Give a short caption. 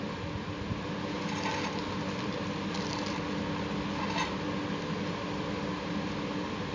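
Steady mechanical hum of a fan or running machinery throughout. Over it, a pump mechanical seal's metal parts are handled.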